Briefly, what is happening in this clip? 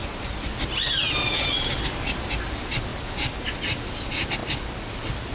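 Soft scratchy rustling and clicking in the straw bedding as a lesser anteater (tamandua) and her newborn shift in the nest.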